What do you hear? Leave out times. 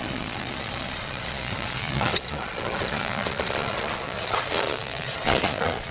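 Battery-powered toy trains running on plastic track: a steady motor whir, with a few sharp clicks and knocks of the engines and track.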